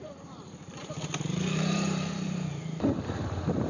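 A motorcycle passes close by, its engine note swelling to a peak about two seconds in and then fading. About three seconds in, a louder, rougher motorcycle engine rumble starts up nearby.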